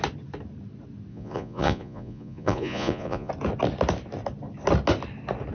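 Hands working a toy out of its packaging: scattered clicks, taps and crinkling, sparse at first and busier from about two and a half seconds in.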